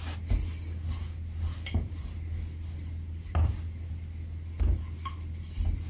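Wooden rolling pin rolling out soft dough on a wooden board, with several short knocks of wood against wood, the loudest about five seconds in.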